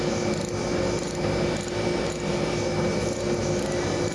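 Tap being turned by hand with a tap driver, cutting threads into a magnesium VW engine case with a scraping, rubbing sound. Under it runs a steady machine hum with a constant tone.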